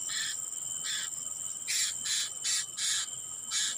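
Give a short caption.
Steady insect chorus of crickets or similar, holding several high shrill tones throughout.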